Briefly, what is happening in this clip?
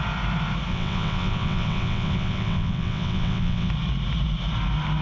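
Subaru WRX's turbocharged flat-four engine accelerating hard, its pitch climbing through each gear and dropping sharply at each of several upshifts. A steady hiss of tyres running on a gravel road sits underneath.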